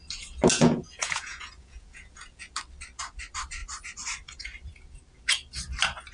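Hands handling small plastic light accessories in a foam-lined hard case. A loud click comes about half a second in, then a stretch of light scratching and rustling, then a few sharp clicks near the end.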